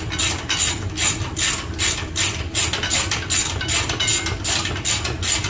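Hand ratchet wrench being worked back and forth on a bolt, the pawl rasping on each return swing in a steady rhythm of about two strokes a second.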